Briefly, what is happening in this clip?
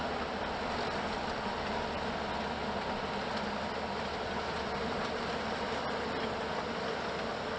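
Fendt 800-series Vario tractors working a potato field, their diesel engines running steadily.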